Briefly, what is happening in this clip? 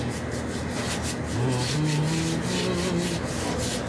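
A hand rubbing down a bicycle frame in quick, repeated wiping strokes, with a low hummed tune underneath.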